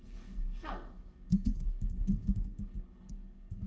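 Typing on a computer keyboard: a run of irregular keystrokes that starts about one and a half seconds in.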